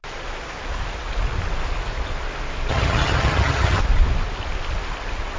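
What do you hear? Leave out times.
Outdoor woodland ambience: a steady rushing hiss.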